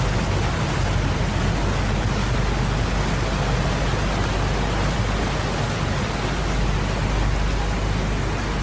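Steady rush of propeller-churned wake water behind a lake cruise ship's stern, with a low steady engine drone underneath.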